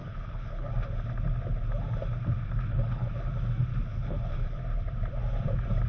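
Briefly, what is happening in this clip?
Wind buffeting the microphone and water rushing along the hull of a heeled racing yacht under sail.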